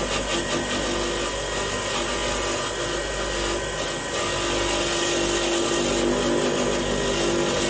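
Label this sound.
bench grinder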